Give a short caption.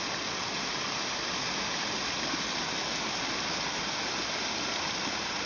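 Steady rush of flowing water from a stream, an even hiss that does not change.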